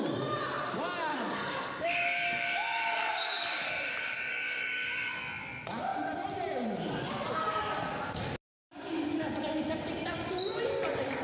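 Gym scoreboard buzzer sounding steadily for about three and a half seconds, signalling the end of the third period. Around it, sneakers squeak on the hardwood court and a basketball bounces. The sound cuts out for a moment about eight and a half seconds in.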